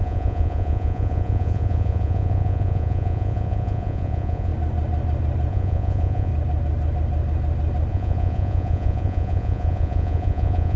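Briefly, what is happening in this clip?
2TE10L diesel locomotive's two-stroke opposed-piston 10D100 diesel engine idling while standing: a steady, evenly pulsing low rumble with a steady whine above it.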